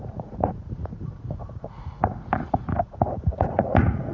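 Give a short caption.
Brick masonry crashing down as an excavator's grab pulls apart a building wall.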